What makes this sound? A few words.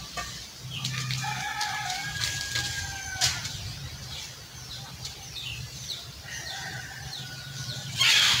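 rooster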